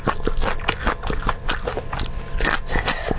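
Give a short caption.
Close-miked chewing and crunching of raw red chili peppers, a dense run of crisp, wet crackles that goes on without pause.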